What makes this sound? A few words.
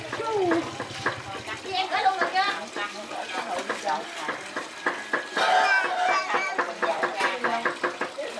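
knife chopping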